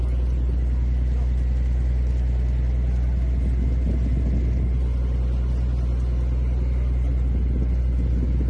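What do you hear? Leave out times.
A fishing boat's engine running steadily with a deep, even hum.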